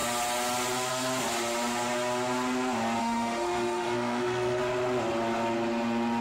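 Ducati Desmosedici GP21 MotoGP bike's V4 engine running at near-constant revs, its pitch stepping up or down slightly a few times.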